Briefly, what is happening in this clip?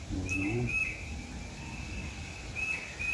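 Pileated woodpecker calling.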